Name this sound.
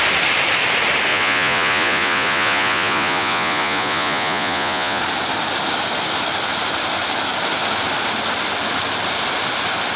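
concrete chute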